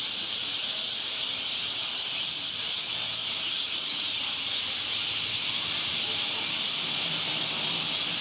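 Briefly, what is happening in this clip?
A large flock of lorikeets screeching in flight, hundreds of shrill calls merging into one steady, high-pitched din.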